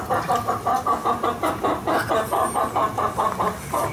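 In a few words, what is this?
animal calls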